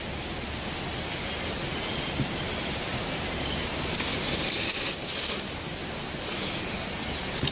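Outdoor nature ambience with a steady hiss. About two and a half seconds in, a small creature repeats a short high chirp about four times a second for a second and a half. Brief rustling bursts come around the middle and again near the end.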